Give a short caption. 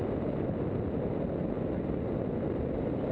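Wind rushing over a handheld action camera's microphone in flight on a tandem paraglider: a loud, steady low rumble that never lets up.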